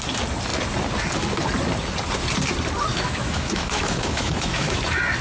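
DDP goat kids feeding at a fodder rack on a brick floor: scattered light clicks and taps of their hooves and the rustle of green fodder. A brief faint high call comes near the end.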